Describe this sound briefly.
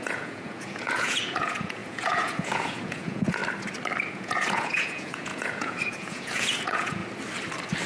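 Pickleball rally: paddles striking the hard plastic ball in a run of sharp pops at irregular spacing.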